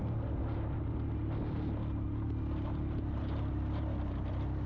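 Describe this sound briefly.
A vehicle on the move: a steady engine hum under continuous road and wind noise.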